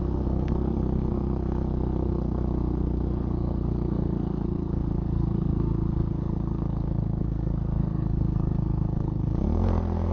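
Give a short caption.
Motorbike engine running steadily while riding along a road.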